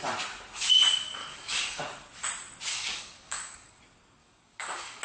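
Table tennis rally: a ping-pong ball clicking off bats and the table at about two hits a second, the sharpest hit about a second in ringing briefly. The clicks stop for about a second near the end, then start again.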